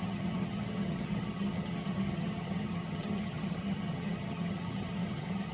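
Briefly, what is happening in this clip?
Steady low electrical hum.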